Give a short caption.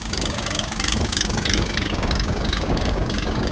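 Big-block V8 drag-car engine, unmuffled, being revved.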